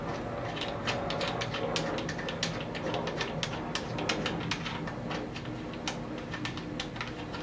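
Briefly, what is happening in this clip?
Hepco & Becker hand guard mounting hardware clicking and tapping against the motorcycle's handlebar clamp as it is fitted by hand: many small irregular clicks.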